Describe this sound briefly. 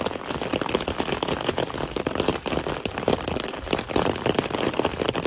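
Rain falling steadily, with many separate drops heard.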